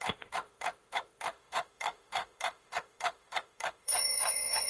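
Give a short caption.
A single thump.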